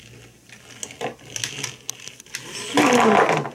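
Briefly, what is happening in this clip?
Small vinyl figures clicking and knocking against a tabletop while a plastic toy vehicle is pushed among them, in scattered light taps.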